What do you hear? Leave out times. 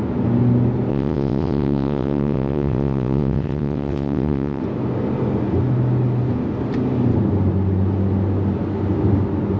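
Hyundai Kona N's 2.0-litre turbocharged four-cylinder engine running while the car is driven, its note holding steady for stretches and shifting in pitch several times as the revs change, over steady road and tyre noise.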